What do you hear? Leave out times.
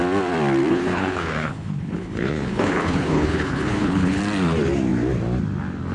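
Motocross bike engines revving hard, pitch climbing and dropping again and again as the riders accelerate, shift and back off on the dirt track.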